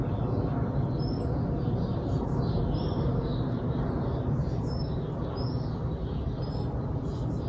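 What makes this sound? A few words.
bird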